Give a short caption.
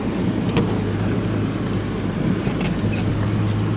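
Off-road car's engine running under load while driving over rough, waterlogged ground, heard from inside the cabin.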